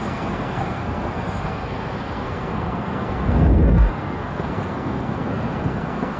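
City ambience of distant traffic, fading in, with a low rushing swell about three seconds in that cuts off suddenly.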